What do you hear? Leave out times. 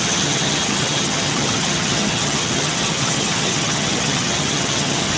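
Steady rushing noise throughout.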